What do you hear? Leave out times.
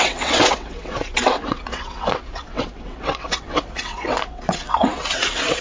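Freezer frost crunching close to a clip-on microphone: a dense run of short, crisp crunches as it is chewed, broken by several longer, louder scrunches as the frost is dug out and packed in a gloved hand.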